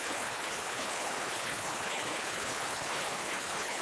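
A steady, even hiss with no distinct clicks, bubbles or knocks, holding the same level throughout.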